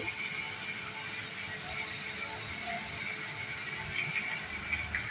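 Grated bottle gourd frying in ghee in a non-stick pan, giving a steady crackling sizzle. The sizzle dies down near the end as milk is poured in.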